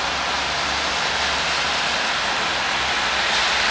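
Steady hiss of rain falling on a wet street, mixed with the swish of traffic on the wet road, growing a little louder near the end.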